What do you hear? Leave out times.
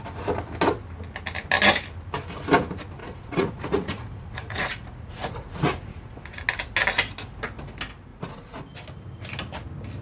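Steel engine-cover bolts clinking and tapping as they are pulled from a cardboard holder and set into their holes in the side cover: a string of short, irregular metallic clicks.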